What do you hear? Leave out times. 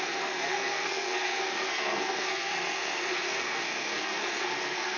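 Steady noise inside a car driving on a rain-wet highway: the engine running under an even hiss of tyres on the wet road and rain on the windshield.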